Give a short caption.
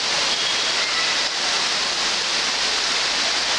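Heavy rain pouring steadily onto trees and foliage: a dense, even hiss that does not let up.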